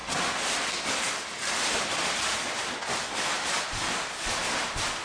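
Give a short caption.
Nylon tent rainfly rustling and crinkling continuously as it is gathered and rolled up by hand, with many small crackles.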